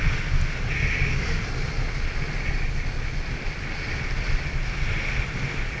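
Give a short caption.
Wind buffeting the microphone with a low rumble while a Hogsbak slides down a groomed snow run, its runners hissing steadily over the packed snow.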